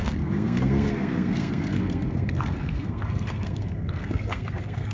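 Shallow muddy floodwater splashing and sloshing as a person wades through it with a cast net, with short irregular splashes over a steady low hum.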